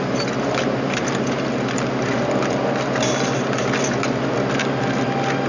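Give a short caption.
Irregular mechanical clicking and rattling from the wire-and-lever mechanisms working the model cow orchestra's figures, over a steady low hum.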